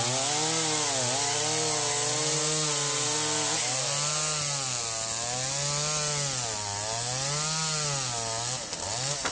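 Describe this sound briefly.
Two-stroke chainsaw cutting through a fallen tree trunk, held at steady high revs.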